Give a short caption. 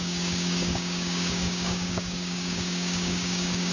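Small boat's motor running at a steady speed, a constant drone, with wind on the microphone and water rushing past the hull.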